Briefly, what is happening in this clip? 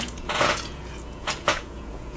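Close-miked eating sounds: chewing and mouth noises, with many short sharp clicks and crackles scattered throughout.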